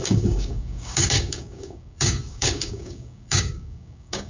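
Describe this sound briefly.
A click-type torque wrench set to 95 ft-lb being worked on a wheel lock lug nut: a run of sharp, irregular ratchet clicks and knocks.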